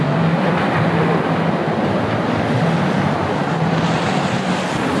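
Steady city street ambience: a wash of traffic noise, with a faint low hum that comes and goes.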